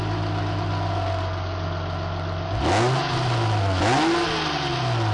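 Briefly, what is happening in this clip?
Acura TL's 3.2-litre V6 exhaust.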